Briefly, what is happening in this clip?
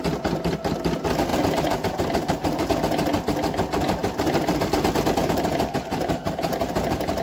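Brother PE800 embroidery machine stitching out lettering: a fast, steady run of needle strokes.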